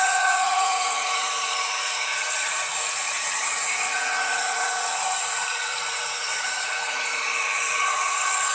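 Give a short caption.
Crown electric plunge router running at high speed and cutting a groove into a solid wood panel: a steady high whine whose pitch dips and recovers as the bit takes the wood.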